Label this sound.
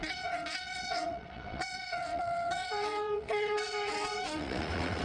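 diesel locomotive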